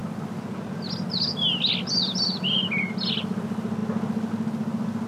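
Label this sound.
bird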